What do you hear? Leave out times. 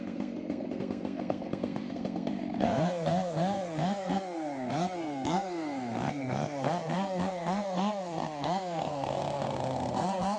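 Gas chainsaw with a long bar cutting into a felled redwood log.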